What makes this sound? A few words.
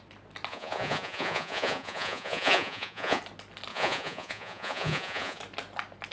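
plastic wrap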